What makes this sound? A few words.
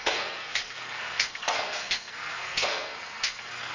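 knocking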